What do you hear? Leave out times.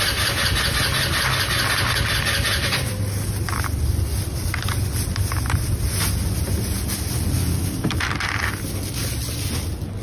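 Dry kibble rattling and crinkling in a plastic bag and dropping into a plastic feeding tray.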